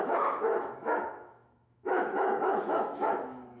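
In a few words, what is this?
dog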